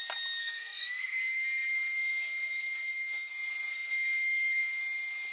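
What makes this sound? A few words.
CNC router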